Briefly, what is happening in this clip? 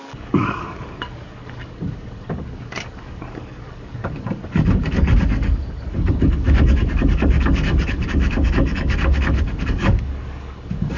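Small hand saw rasping back and forth inside a plastic sewer pipe fitting, cutting slits into the old pipe end glued in the Y fitting.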